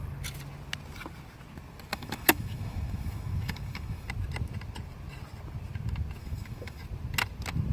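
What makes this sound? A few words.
plastic clicks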